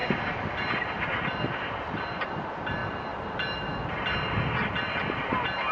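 CSX diesel-hauled freight train with tank cars rolling slowly past, the locomotive's engine running under the steady rumble and clatter of the wheels on the rails. High ringing tones come and go several times.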